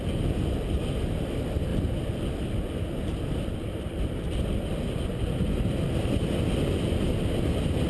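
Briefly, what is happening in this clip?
Steady low rumble of wind on a GoPro HD's microphone, mixed with the tyre noise of a mountain bike rolling fast on tarmac.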